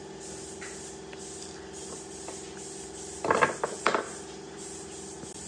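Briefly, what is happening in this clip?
An electric drill fitted with a screwdriver bit running in two short bursts, backing screws out of a speaker driver's rim.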